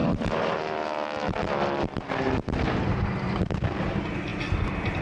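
North American T-6 Texan's Pratt & Whitney R-1340 nine-cylinder radial engine and propeller at high power on a low pass, loudest in the first half-second and then fading as it goes by. Under it is the rumble of ground pyrotechnic explosions.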